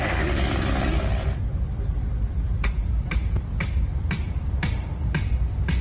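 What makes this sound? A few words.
chainsaw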